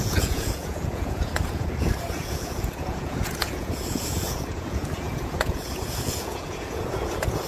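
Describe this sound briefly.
Wind buffeting a phone microphone over outdoor city street noise, rising and falling in gusts, with scattered faint clicks.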